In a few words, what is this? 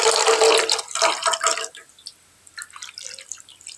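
pouring water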